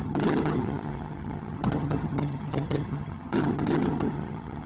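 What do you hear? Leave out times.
Aerial fireworks bursting in rapid succession: a dense barrage of bangs and crackling.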